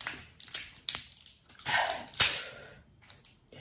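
Cooked lobster tail shell being cracked and pulled apart by hand: a run of crackling snaps, the loudest about two and a half seconds in.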